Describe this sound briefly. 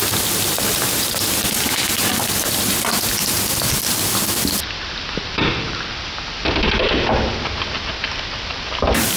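Chipmunk eating pomegranate seeds and moving about a plastic tray: irregular small clicks, taps and nibbling sounds.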